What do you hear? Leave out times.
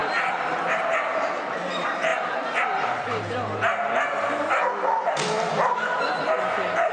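Dogs barking and yipping over a background of voices.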